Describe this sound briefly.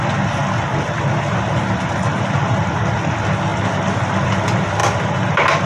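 Steady low hum and hiss of a lit gas stove burner under a simmering pan.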